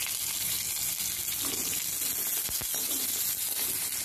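Sliced onions sizzling in hot oil with cumin seeds and garlic in an aluminium kadai, a steady hiss, as a perforated steel spatula stirs them. Two quick knocks of the spatula against the pan come a little past halfway.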